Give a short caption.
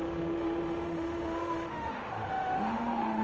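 Drift car engine revving up and down hard through slides, with tyre squeal.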